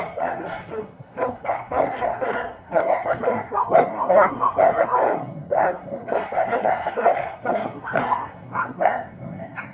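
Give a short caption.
Dogs barking and yipping over and over.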